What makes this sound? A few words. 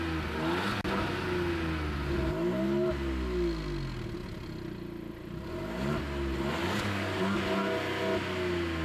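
car exhaust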